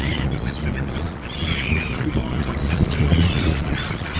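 Birds calling, a few short scattered calls over a steady low rumble.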